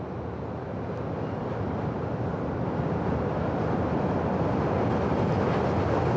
Elevated trains and panhandler on Wabash Avenue in Chicago
trains, panhandling, Chicago
11 January 2012, 18:22